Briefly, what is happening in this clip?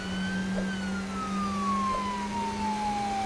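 Police car siren wailing: one slow rise, a long fall.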